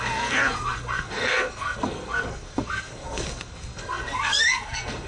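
Mame shiba puppy giving short high yips and whimpers as it plays with a toy, with one louder rising yelp near the end.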